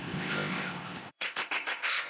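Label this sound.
traffic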